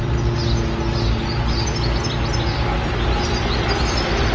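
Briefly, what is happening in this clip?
Birds chirping over the low hum and rumble of an approaching train hauled by a MÁV V43 electric locomotive, growing steadily louder as it nears.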